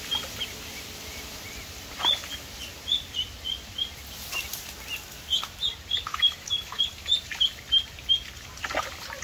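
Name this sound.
duckling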